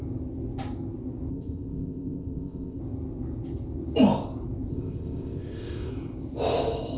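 A person straining on a toilet: a short, loud straining sound that drops in pitch about halfway through, then a breathy exhale near the end, over a steady low hum.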